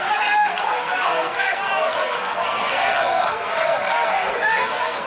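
Several voices of players and spectators shouting and calling out across an outdoor football pitch, overlapping one another.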